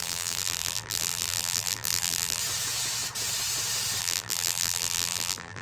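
QTech airless paint sprayer gun with a 517 tip spraying masonry paint onto a wall: a loud steady hiss, broken by four brief gaps, that cuts off near the end.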